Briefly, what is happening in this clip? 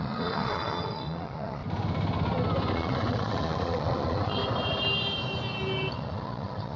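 Busy street traffic of motorcycles and autorickshaws running past, with short vehicle horns honking several times.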